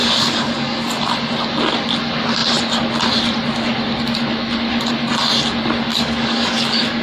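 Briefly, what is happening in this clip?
Close-up eating sounds of a person chewing fried chicken and rice eaten by hand: wet chewing and lip smacks with many irregular sharp clicks, over a steady low hum.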